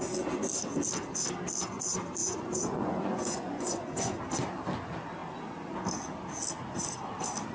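Straight razor scraping over the skin and stubble of a man's neck in quick, short strokes, about three a second. The strokes come in runs of several, with brief pauses between runs.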